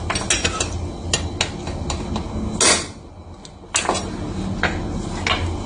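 Back of a cleaver knocking crab claws on a wooden chopping board to crack the shell before steaming, with small clicks and taps of handling. One much louder knock comes about two and a half seconds in.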